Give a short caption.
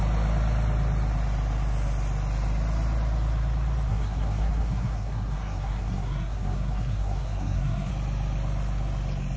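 Heavy diesel engine of a bulldozer or dump truck running steadily at a fairly even speed.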